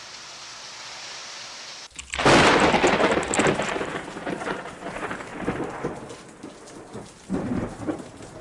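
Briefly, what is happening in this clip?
Steady hiss of rain and wind in a storm.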